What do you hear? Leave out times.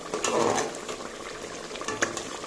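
Tomato-and-sausage sauce sizzling and bubbling in a metal pot on the stove, a steady hiss.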